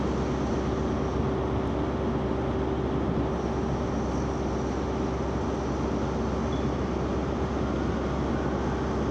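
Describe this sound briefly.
Steady railway noise of an InterCity 225 electric train pulling slowly away into a tunnel: a constant hum with a steady whine running under it, holding level without rising or fading.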